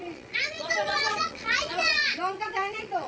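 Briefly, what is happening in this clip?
Children's high-pitched voices calling out and chattering in about four bursts.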